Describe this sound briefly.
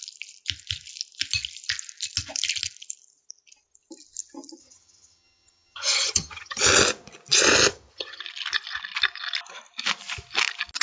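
Chopsticks working sauce-coated somen noodles on a plate, with small clicks and wet squelches.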